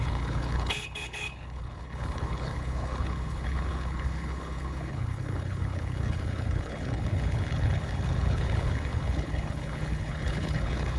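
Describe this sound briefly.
Suzuki GS150's single-cylinder four-stroke engine running steadily under way.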